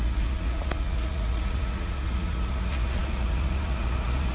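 Steady low hum of an engine running, heard inside a motorhome's cabin, with one light click about half a second in.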